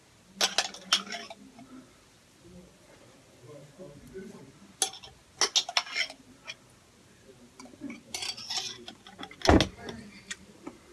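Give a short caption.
A jar and other food containers being handled: scattered clinks, knocks and rustles.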